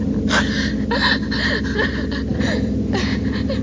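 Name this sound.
gasping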